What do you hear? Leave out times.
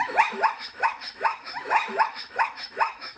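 Zebras calling: a fast, rhythmic run of barking yips.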